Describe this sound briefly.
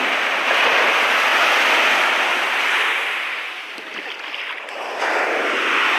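Lake Michigan surf breaking and washing up the sand in two long surges.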